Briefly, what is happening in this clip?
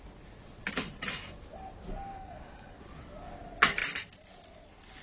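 Metal spoon clinking against a stainless steel bowl as gram flour is spooned into hand-mixed cabbage batter.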